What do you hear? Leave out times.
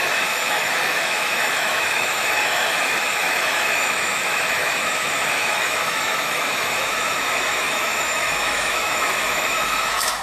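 Electric heat gun blowing hot air steadily at full heat, a constant airy whoosh with a faint steady whine.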